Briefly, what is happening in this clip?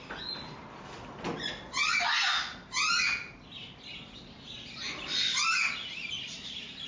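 Green-cheeked conures calling.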